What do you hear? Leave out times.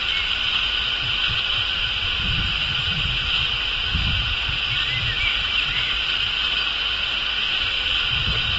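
Lakeside outdoor ambience: a steady high hiss.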